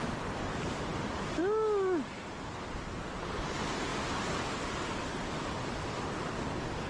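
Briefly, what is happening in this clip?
Gulf surf breaking and washing up the beach, a steady rush with wind on the microphone.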